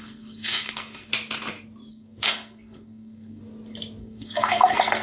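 A bottle of mineral water opened with a short sharp hiss, and a second shorter hiss a couple of seconds later; then, from about four and a half seconds in, water pouring from the bottle into a glass.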